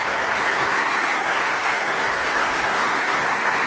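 Audience applauding steadily in an auditorium at the close of a speech.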